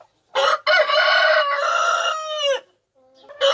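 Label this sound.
rooster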